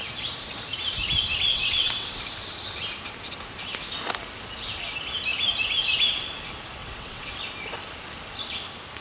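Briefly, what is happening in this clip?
A knife peeling and slicing a raw potato, heard as a few short scrapes and clicks.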